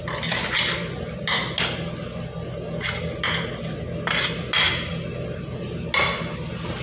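A spoon scraping and knocking against a steel container as ground coconut filling is emptied out into a bowl: about half a dozen sharp clinks spread through, with softer scraping between.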